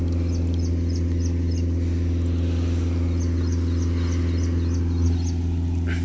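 Steady low engine or motor hum, unchanging throughout, with a faint high chirp repeating a couple of times a second over it.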